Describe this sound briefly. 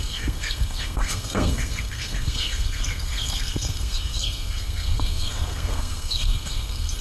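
Small birds chirping over a low rumble, with a few sharp clicks.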